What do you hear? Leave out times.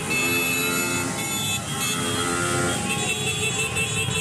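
Street traffic of cars and motorcycles moving slowly in a celebration caravan, engines running, with horns sounding.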